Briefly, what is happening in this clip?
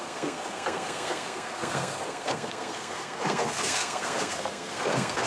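Water splashing and slapping against the hull of a small motorboat running through choppy sea, with wind buffeting the microphone.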